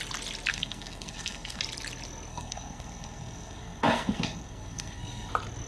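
Broth dribbling from a measuring cup into a crock pot, in small trickles and drips. About three and a half seconds in, one sharp clunk as the measuring cup is set down on a stainless steel counter.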